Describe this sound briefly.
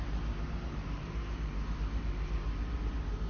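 Road noise inside a car at motorway speed, a steady low rumble of engine and tyres.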